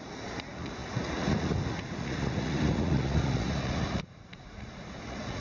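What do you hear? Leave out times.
Ocean surf washing in on a beach, with wind buffeting the microphone.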